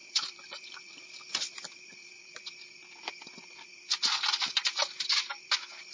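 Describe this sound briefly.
Live crabs being lifted out of a plastic bucket and dropped into a steel basin of shallow water.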